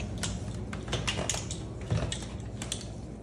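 Irregular light clicks and taps of a Moluccan cockatoo's claws on a hardwood floor as it walks.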